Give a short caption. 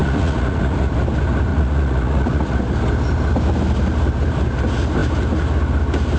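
Inside the cab of a DXC-class diesel-electric locomotive: the diesel engine's steady low drone mixed with wheel and rail noise as the train rolls slowly on a 10 km/h speed restriction.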